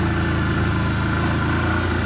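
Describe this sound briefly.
Car engine running steadily with road noise while driving.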